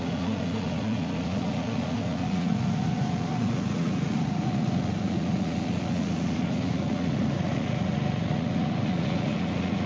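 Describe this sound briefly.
Animal-feed pellet mill running steadily under load, pressing feed into pellets.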